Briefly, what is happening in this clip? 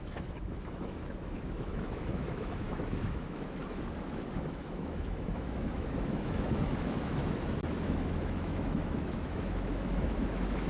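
Jeep Gladiator driving a dirt trail.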